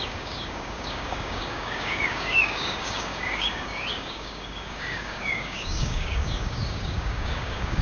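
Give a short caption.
Small birds chirping and singing, many short rising and falling calls, over a steady outdoor hush.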